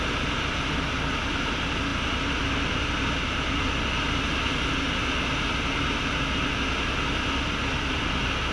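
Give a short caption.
Helicopter engine and main rotor running steadily in flight, heard from inside the cabin: a loud, even drone with steady tones that does not change.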